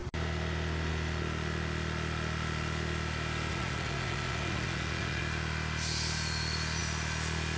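Honda Click 125 scooter engine, fitted with a BRT 63zz big-bore kit, idling at a steady speed, with a short hiss about five and a half seconds in.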